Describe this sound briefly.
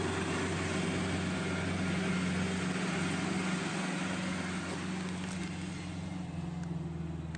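2009 Kubota L4740 compact tractor's four-cylinder diesel engine running as the tractor drives.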